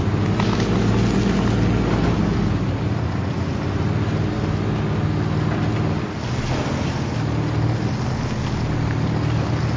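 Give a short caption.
Motors of RC scale crawler trucks running continuously, their pitch rising and falling over and over as the throttle comes on and off, with wind noise on the microphone.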